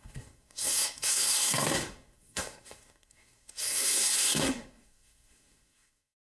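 Cordless drill running in two runs of about a second each, fixing a cut-down frying pan to an OSB wall, with a short blip before the first run and a click between them.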